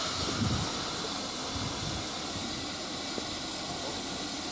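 Steam hissing steadily from GWR Castle class 4-6-0 no. 4079 Pendennis Castle, with a couple of low thumps about half a second and two seconds in.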